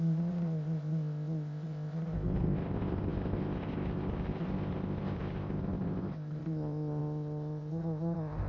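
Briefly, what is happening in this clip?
Drone motors and propellers buzzing steadily in flight.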